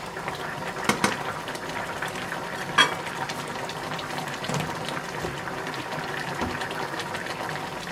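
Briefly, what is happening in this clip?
Braised mackerel and kimchi stew bubbling at a steady boil in a stainless steel pot, with a wooden spoon knocking against the pot a few times.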